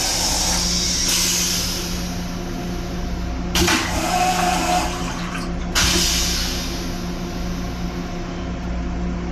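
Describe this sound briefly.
M7 railcar restroom toilet flushing.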